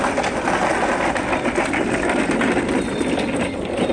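Rattling rumble of a flatbed hand cart's hard wheels rolling over asphalt.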